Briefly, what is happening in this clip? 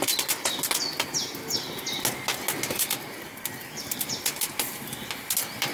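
Wood fire crackling in a stone fireplace.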